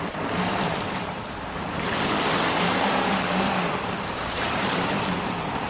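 A car engine running with a low hum that comes and goes, under a loud, steady wash of sloshing muddy water that swells in the middle.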